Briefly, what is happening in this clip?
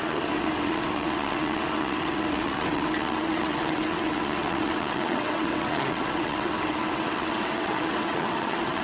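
Caterpillar backhoe loader's diesel engine running steadily under load while it digs.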